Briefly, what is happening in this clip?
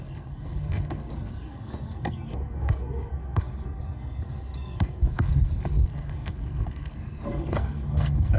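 Basketball bouncing on a hard asphalt court: a dozen or so sharp thuds at uneven intervals, some louder than others.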